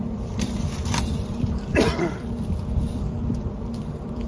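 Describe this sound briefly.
Steady wind rumbling on the microphone, with scattered clicks and rattles from a polywire electric-fence reel being wound and the wire pulled tight.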